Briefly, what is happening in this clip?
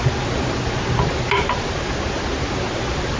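Wooden chopsticks clicking and tapping against a bowl and a foil-lined air fryer basket as chicken pieces are dipped in batter and laid in. The taps are scattered.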